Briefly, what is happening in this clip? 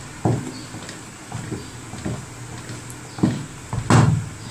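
Wooden spoon beating and mashing thick, bubbling chicken daleem in an aluminium pot.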